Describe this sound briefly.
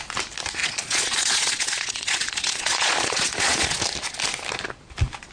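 Foil wrappers of Panini Prizm trading card packs crinkling and tearing as packs are opened one after another.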